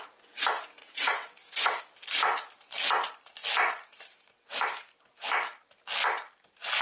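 Chef's knife slicing a head of red cabbage into thin shreds on a wooden cutting board: a dozen or so separate cuts in a steady rhythm of about three every two seconds.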